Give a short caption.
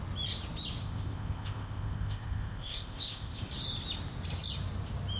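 Small birds chirping and twittering in repeated bunches of short, high notes, over a steady low rumble.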